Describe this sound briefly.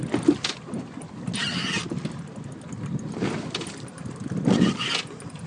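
Shimano Stella 20000 spinning reel being wound in several short spells under the heavy load of a hooked bluefin tuna, as the rod is pumped and the line gained on each drop.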